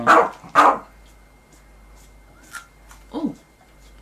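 A dog barking twice in quick succession, loud and about half a second apart.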